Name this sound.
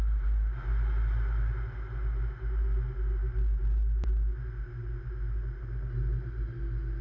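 train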